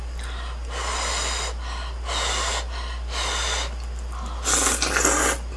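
Close-up eating sounds: three short breathy rushes of air about a second apart as a mouthful of glass noodles and bulgogi is brought to the mouth, then a louder, longer slurp of broth from a small bowl about four and a half seconds in.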